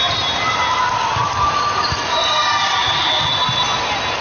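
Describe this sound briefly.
Busy indoor volleyball gym: many indistinct players' and spectators' voices echoing in a large hall, with the thuds of volleyballs being hit and bounced. Short high-pitched squeaks sound again and again.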